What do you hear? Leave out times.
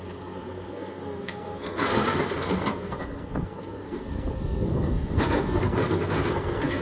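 Hydraulic rock breaker on an excavator arm hammering rock, rapid blows in bursts with short pauses, over the steady running of the excavators' diesel engines.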